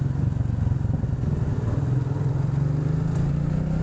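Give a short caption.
Motorcycle engine running steadily while riding, with road and wind noise.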